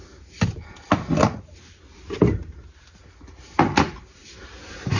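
Candle jars being pulled off a shelf and set down, giving about six short knocks and clunks with pauses between them.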